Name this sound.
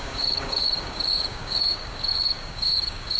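cricket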